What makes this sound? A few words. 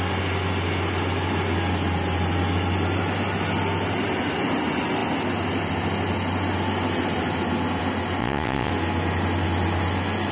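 dump truck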